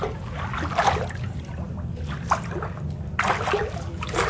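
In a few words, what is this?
water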